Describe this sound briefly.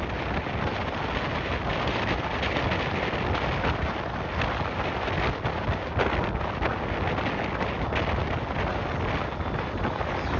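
Wind rushing over the microphone of a moving vehicle: a loud, steady rush with low rumble that never lets up.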